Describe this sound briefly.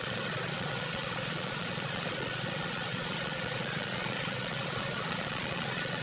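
A steady low hum over an even background noise, with two faint, short high chirps.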